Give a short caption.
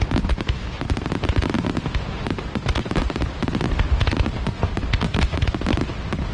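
Star mine fireworks barrage: a dense, rapid stream of shell launches and bursts going off almost on top of one another, with deep booms.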